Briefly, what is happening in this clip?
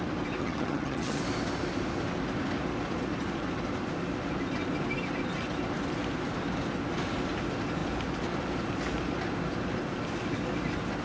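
Cab of a moving diesel freight locomotive: a steady low rumble of engine and wheels on rail.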